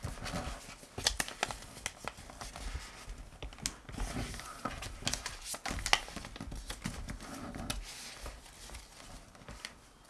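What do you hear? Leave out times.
Printed paper cutout being folded and creased by hand.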